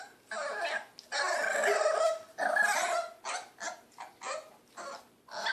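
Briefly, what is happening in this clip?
A French bulldog puppy barking and growling over and over, impatient.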